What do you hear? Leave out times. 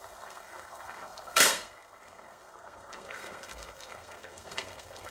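Pigeon pea curry bubbling at a boil in an open pan, a steady wet bubbling hiss.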